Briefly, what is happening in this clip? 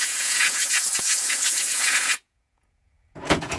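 Aerosol cleaner hissing in steady sprays onto a small-engine magneto's ignition points: a short spray.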